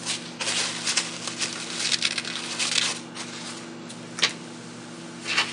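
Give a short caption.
Paper towel rubbing and crinkling against a small ESC circuit board as it is scrubbed clean, in uneven spells with a few sharp clicks, over a steady low hum.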